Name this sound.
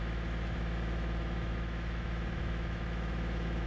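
tractor engine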